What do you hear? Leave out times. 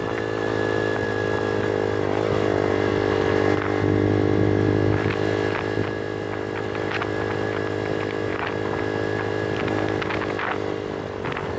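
Bullit Hero 125's single-cylinder 125 cc engine running as the bike rides a loose gravel track.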